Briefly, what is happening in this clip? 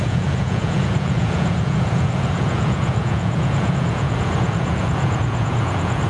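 Jet engines of a Boeing 737 airliner spooling up for takeoff.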